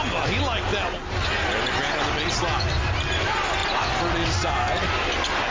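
A basketball being dribbled on a hardwood court, heard as repeated low thuds over the steady noise of an arena, with a commentator talking faintly.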